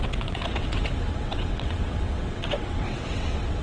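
Computer keyboard typing: a quick run of keystrokes just after the start, then a few separate key presses spread through the rest, over a faint low hum.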